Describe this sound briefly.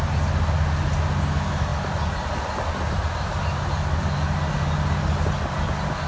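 Diesel engine of an Alexander Dennis Enviro400 MMC double-deck bus running steadily, a low drone whose note shifts a little now and then, over a haze of road noise.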